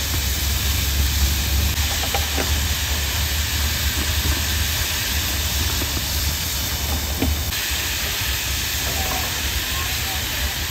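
Hot oil sizzling steadily in a pan on a gas stove, with a few small crackles. It turns quieter just before the end.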